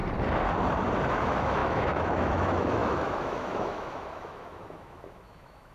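Ford Raptor pickup truck driving through a muddy puddle, its tyres churning and splashing water over the low hum of its engine. Loudest about two seconds in, then fading as the truck pulls away.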